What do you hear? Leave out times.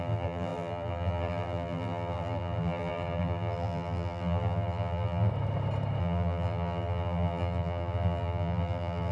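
Internal-combustion engine of a two-foot-gauge geared locomotive running steadily under load, heard from beneath the frame close to its driveshaft as the locomotive travels along the track.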